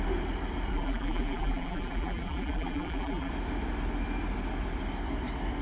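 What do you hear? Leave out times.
Diesel multiple unit, DB Class 612, with its engines running steadily across the tracks: a continuous low rumble.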